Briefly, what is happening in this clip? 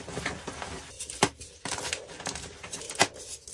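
Dyed gym chalk blocks crushed and crumbled by hand: irregular sharp crunches and snaps as the blocks break, over a grainy crumbling of powder and small pieces.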